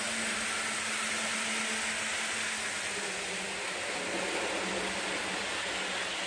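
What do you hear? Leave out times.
Two Athearn HO scale model locomotives running, pulling a train of Rivarossi passenger cars: a steady whir of the motors and wheels on the track, with a low hum that wavers a little.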